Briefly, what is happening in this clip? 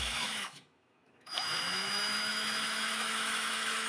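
Hand-held power drill with a large twist bit boring through a knife-handle liner clamped in a bench vise.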